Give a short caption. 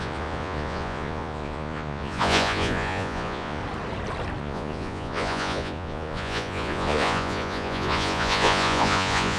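Steady rush of river water, broken by a few short sharp sounds.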